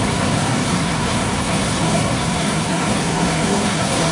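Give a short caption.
Timberking 2000 band sawmill running steadily under load, a deep even engine hum, as its band blade saws lengthwise through a large spalted ash cant.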